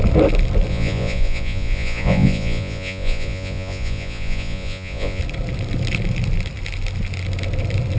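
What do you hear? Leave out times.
Underwater sound through a camera housing: a low rumble of moving water with scattered small clicks and crackles.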